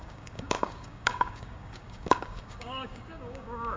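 Tennis ball struck by rackets and bouncing on a hard court: three sharp pops with a short ringing, spaced about half a second to a second apart. Near the end, a player's voice calls out briefly as the point ends.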